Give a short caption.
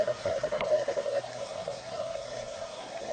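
Morse code (CW) on the 20-metre band from an Elecraft K2 transceiver: a single mid-pitched tone keyed on and off in fast dots and dashes over receiver hiss.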